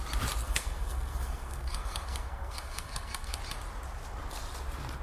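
Footsteps moving quickly through thick dry leaf litter, a quick irregular run of crunching and rustling steps.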